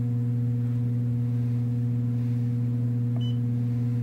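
Steady low electrical hum, with one short high beep about three and a half seconds in as the Cap Inspector 2100's touch panel takes a button press.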